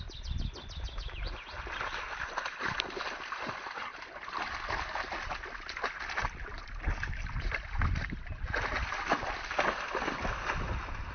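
A Labrador–Belgian shepherd mix dog splashing as it runs and wades through a shallow stream, the splashing strongest from about a second in until near the end.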